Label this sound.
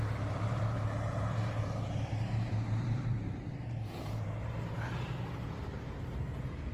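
truck engine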